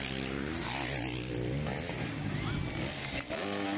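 Motocross bikes revving hard as they race past, one after another, the engine pitch rising and falling with the throttle; a second bike revs up near the end.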